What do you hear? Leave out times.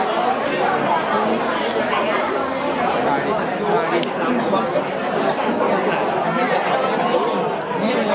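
Several people talking at once: steady overlapping chatter with no single clear voice standing out, in a reverberant hall.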